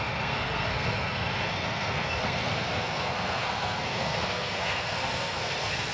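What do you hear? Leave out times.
Boeing 747-400 airliner's four jet engines running steadily as it flies low on final approach to land.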